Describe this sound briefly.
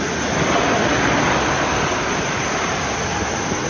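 Steady airport ramp noise of aircraft machinery.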